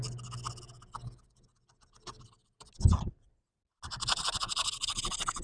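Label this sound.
sandpaper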